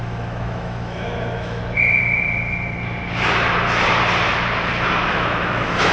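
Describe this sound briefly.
Ice rink hall ambience with a steady low hum.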